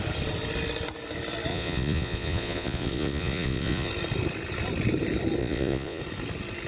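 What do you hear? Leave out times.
Stihl MS 382 two-stroke chainsaw cutting through rain tree limbs. The engine runs loud and steady, and its pitch rises and falls over and over as the chain bites into the wood and frees again.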